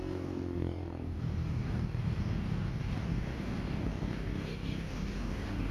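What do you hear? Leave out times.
Steady rushing noise of traffic on a wet road.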